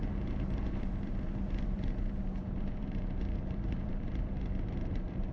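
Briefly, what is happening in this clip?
A vehicle cruising on an open highway: steady engine and road noise.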